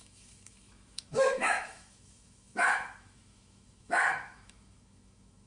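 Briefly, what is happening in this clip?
A dog barking: five sharp barks.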